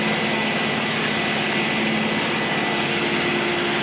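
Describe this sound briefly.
Caterpillar articulated dump truck reversing.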